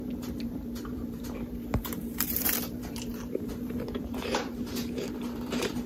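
Someone biting into and chewing a crisp apple slice with a soft topping, giving faint, irregular crunches close to the mouth, over a low steady hum.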